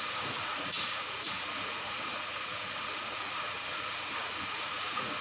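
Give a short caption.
Steady hiss and faint hum of running aquarium equipment, with a handful of short sharp clicks scattered through.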